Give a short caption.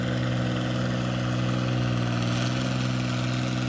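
John Deere farm-stock pulling tractor's engine working hard under load as it drags a weight-transfer sled.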